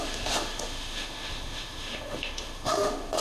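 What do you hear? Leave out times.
Metal spatula stirring and scraping through grated coconut and sautéed mint leaves in a metal kadai.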